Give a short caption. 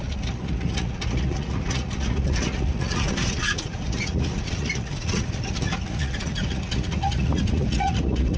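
An old jeep driving along a paved hill road, heard from inside its open-sided cab: the engine running, with the body rattling and knocking. Wind buffets the microphone in uneven gusts.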